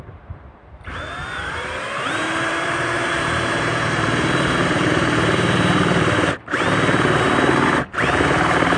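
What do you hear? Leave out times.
Handheld electric drill boring into hollow cable trunking.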